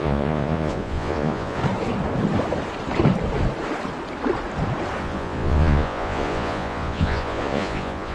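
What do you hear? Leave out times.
River water rushing over a shallow, rocky riffle, mixed with kayak paddle splashes and irregular gusts of wind buffeting the camera's microphone.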